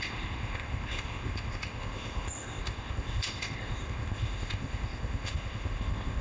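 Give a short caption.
A few sharp clicks and clatter as a go-kart's seat belt and fittings are handled and fastened, over a steady low rumble.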